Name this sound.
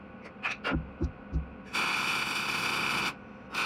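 MIG welder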